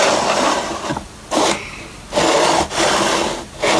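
Plastic LEGO bricks and minifigures being handled, rubbing and scraping against each other and the baseplate in several short bursts.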